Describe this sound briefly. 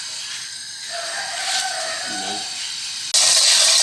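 Chain hoist's steel chain rattling and clanking as a heavy cast loader transmission housing is hoisted and swung.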